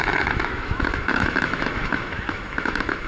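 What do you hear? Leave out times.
Aerial fireworks bursting overhead.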